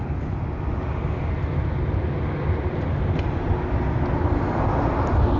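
Steady rumble of a distant engine in the background, slowly growing louder.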